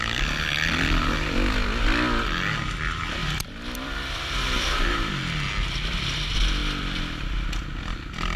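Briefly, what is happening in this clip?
Kawasaki KX450F single-cylinder four-stroke motocross engine revving up and falling back again and again as the rider accelerates, shifts and backs off around a dirt track, heard up close from the rider's helmet camera with a steady rush of wind.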